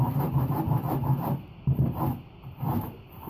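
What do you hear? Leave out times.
A hand sanding block scraping back and forth over rigid blue polystyrene foam as it is shaped.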